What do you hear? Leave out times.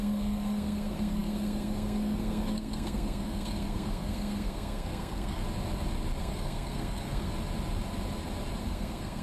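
Rambler race car's engine running hard, heard from inside its stripped cabin. Its pitch rises and falls with the throttle.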